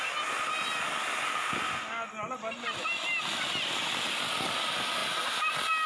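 Flower-pot ground fountain firework (anar) spraying sparks with a steady, dense hiss. Children's voices call out over it about halfway through and again near the end.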